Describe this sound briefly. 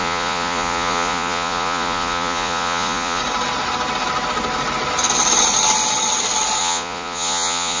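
A wood lathe spinning a small wooden cylinder while a hand-held turning tool cuts into it: a scraping, hissing cut broken by many short gaps.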